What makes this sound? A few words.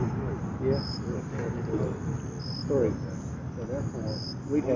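cricket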